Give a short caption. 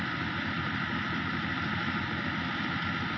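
Fiat 640 tractor's diesel engine running steadily while driving a thresher, the engine and the thresher's drum and fan together making one loud, unbroken drone.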